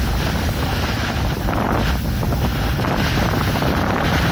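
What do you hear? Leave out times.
Wind buffeting the microphone of a snowboarder's camera during a run, a steady low rumble. Over it the snowboard scrapes across the snow, swelling several times as the edge bites in turns.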